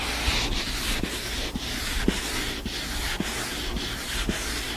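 Sandpaper rubbed by hand back and forth over a plywood panel coated with a cured water-based finish, a hissing scratch in even strokes about two a second.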